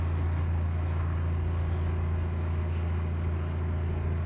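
Small fishing boat's motor running with a steady low drone.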